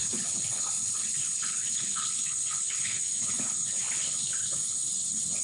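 Tap water running steadily into a bowl sink, splashing over soapy hands and a forearm as they are rinsed under the stream: a steady hiss.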